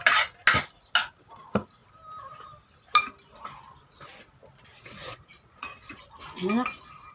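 Dishes and cutlery clinking and knocking on a table in separate sharp knocks, one every second or so, with a short rising vocal sound near the end.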